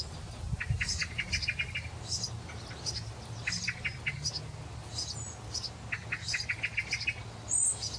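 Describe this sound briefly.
Birds singing.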